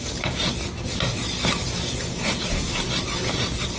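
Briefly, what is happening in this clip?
Small spatula stirring and scraping a butter-and-flour roux around an aluminium pan over low heat, with a faint sizzle underneath.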